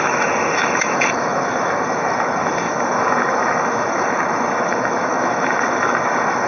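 Steady outdoor background hiss with one sharp click about half a second in.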